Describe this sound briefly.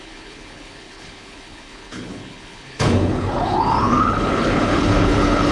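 A steady machine hum.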